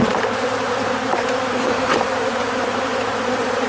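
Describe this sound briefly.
Honey bees buzzing steadily around an opened hive, a mostly dead colony, bees the beekeeper suspects may be robbers from another colony. Several sharp wooden clicks and knocks as frames are pushed back into place in the hive box.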